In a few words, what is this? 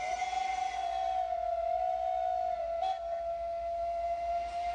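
steam whistle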